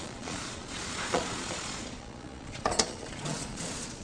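A few faint metallic clinks and knocks as a new loaded knuckle assembly is handled and fitted onto the suspension: one early, one in the middle and a quick cluster a little past halfway, over a soft hiss.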